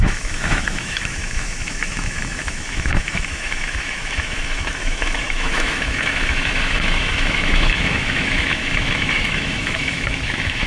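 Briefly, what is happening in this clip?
Mountain bike ridden along a gravel and dirt trail: a steady hiss of tyres rolling on gravel, mixed with wind on the camera. Sharp knocks from bumps come now and then.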